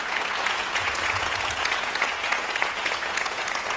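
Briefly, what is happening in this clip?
Concert audience applauding.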